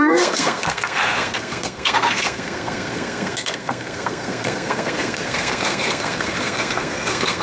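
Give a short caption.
Plastic deco mesh rustling and crinkling as it is handled, fluffed and unrolled from its rolls, with many small crackles and rubs.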